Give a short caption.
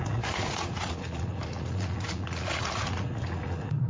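Cooking at a stainless steel pot of ramen: scattered clinks, clatters and rustling as utensils and a metal strainer knock against the pot and ingredients are dropped in, over a steady low hum.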